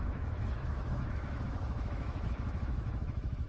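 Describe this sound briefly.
Motorcycle engine running under the rider with wind rushing over the microphone while riding.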